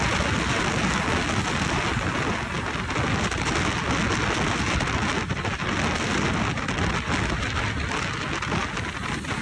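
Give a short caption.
Wind rushing over a phone's microphone on a moving motorbike, a dense steady rush with road and traffic noise underneath that swells and eases with speed.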